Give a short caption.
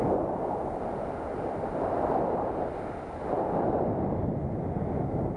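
Wind buffeting the microphone of a paraglider pilot's camera in flight: a loud, deep rushing noise that swells and dips in gusts.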